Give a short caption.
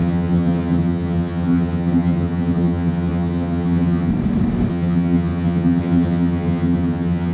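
Boeing 737-200's Pratt & Whitney JT8D turbofan engines running at a steady pitch, heard inside the cabin as a dense, even rumble and hum.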